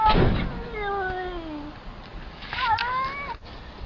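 Domestic cat meowing twice: a long call falling in pitch about a second in, then a shorter, bending call near the end. A short loud thump just after the start is the loudest sound.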